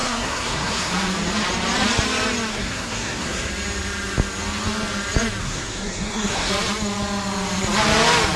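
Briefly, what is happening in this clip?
Quadcopter drone's propellers and motors buzzing with a steady whine, the pitch wavering up and down a few times as it manoeuvres.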